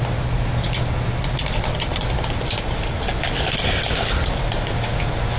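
Buttons of a handheld game controller clicking irregularly as it is worked by hand, over a low steady hum.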